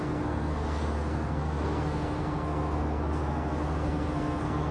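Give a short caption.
Fishing boat's engine running steadily while the boat is underway, a constant drone with the rush of water from the hull and wake.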